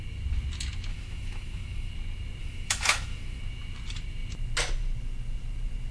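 Steady low hum and a faint, steady high-pitched whine, with four sharp clicks or knocks a couple of seconds apart, the second a quick double.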